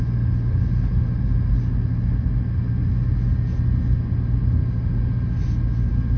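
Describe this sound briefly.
Steady low rumble of a car driving, heard from inside the moving vehicle: engine and road noise.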